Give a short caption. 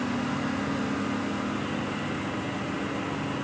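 Engine of an aircraft tow vehicle running steadily with a low droning hum, shifting abruptly in level a few times.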